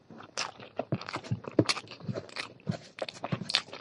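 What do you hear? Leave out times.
Close-miked chewing of chicken curry and rice eaten by hand, with many sharp, irregular clicks from the mouth.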